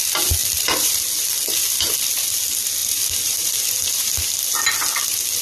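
Sliced carrots, green capsicum and onion sizzling in oil in a wok, with a wooden spatula stirring and scraping against the pan in a few short strokes; the loudest is about four and a half seconds in.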